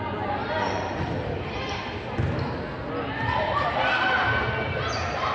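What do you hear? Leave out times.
Volleyball rally in a school gym.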